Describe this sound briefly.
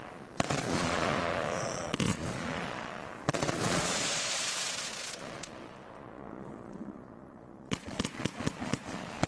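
Heron Professional Powerbox 1 compound firework battery firing: a rapid, near-continuous string of launch thumps and bursting shells.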